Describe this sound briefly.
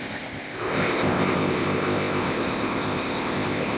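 Steady rush of flowing river water.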